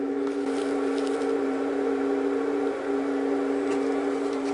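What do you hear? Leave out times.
3040 CNC mill's spindle winding down as the cut ends, its pitch falling away.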